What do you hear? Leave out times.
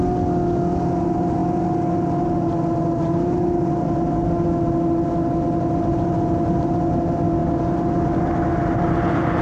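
Molecula FPV M7 long-range quadcopter's motors and two-blade propellers humming at one steady pitch while cruising, heard on the onboard camera.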